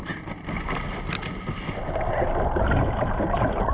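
Water sloshing against a small fishing boat's hull, with wind on the microphone. About halfway through, the sound turns into a louder, denser underwater rush and gurgle as the microphone goes below the surface.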